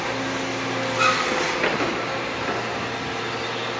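Liebherr R926 compact excavator running steadily, its engine and hydraulics giving a steady hum with a faint whine as the tiltrotator bucket works the slope. About a second in comes one louder brief scrape and knock.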